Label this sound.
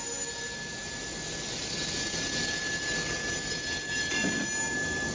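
freight train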